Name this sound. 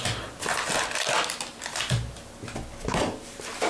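foil wrapper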